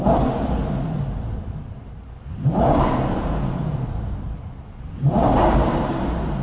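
Audi B7 S4's 4.2-litre V8 heard from inside the cabin being free-revved with the car standing still: three quick throttle blips to about 3,000–4,000 rpm, each jumping up sharply then settling back toward idle.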